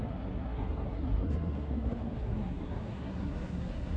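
BMW 3 Series inline-six engine running steadily at low speed, a low hum with tyre and wind noise.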